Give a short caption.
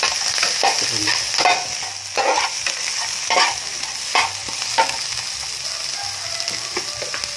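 Metal spatula scraping and knocking against a metal pan as small shrimp are stirred while roasting, over a light steady sizzle.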